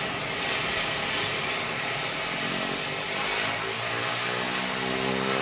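Beechcraft King Air A90's Pratt & Whitney Canada PT6A-21 turboprop running on the ground, with only the left propeller turning. About two and a half seconds in, a hum of several tones starts rising slowly and steadily in pitch.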